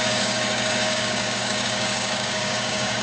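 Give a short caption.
Long-arm quilting machine running and stitching.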